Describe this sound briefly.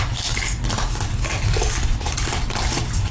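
Playing cards being drawn from a deck and handled in the hands: a run of light, irregular card flicks and slides, over a steady low hum.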